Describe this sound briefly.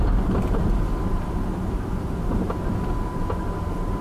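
Car driving in city traffic.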